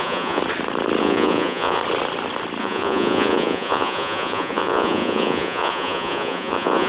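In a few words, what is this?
purring animal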